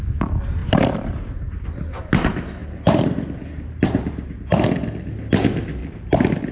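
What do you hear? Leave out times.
Padel rally.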